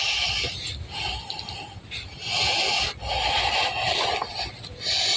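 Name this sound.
breathing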